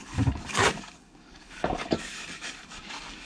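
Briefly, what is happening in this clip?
A person chewing a bite of pizza, with a few short crunching and breathing noises scattered through.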